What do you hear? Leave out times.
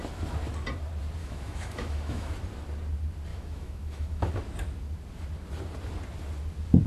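Clothes on hangers being handled.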